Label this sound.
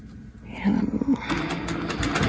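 sewing machine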